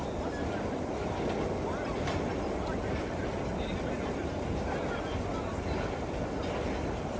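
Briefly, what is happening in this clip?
Vintage BMT Standard subway car running at express speed through the tunnel: a loud, steady rumble of wheels on rail and the old car body.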